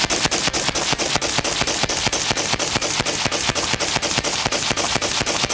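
DPMS Mark 12 AR-15 rifle firing a long rapid string of semi-automatic shots, about six or seven a second, steady and unbroken.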